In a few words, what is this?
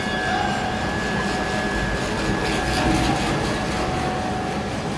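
bell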